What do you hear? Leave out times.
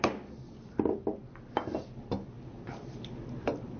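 Wood chisel struck with a mallet in several short runs of sharp taps, chopping down the sides of a dado in white oak to reach depth.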